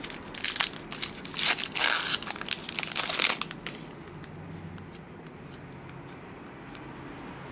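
Plastic wrapper of a Panini Prestige basketball card pack being torn open and crinkled in bursts through the first half. After that it goes quieter, with a few light ticks as the cards are handled.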